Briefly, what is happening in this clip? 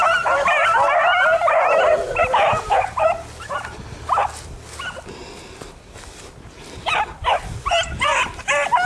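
A pack of beagles in full cry, running a rabbit: many overlapping yelping bays.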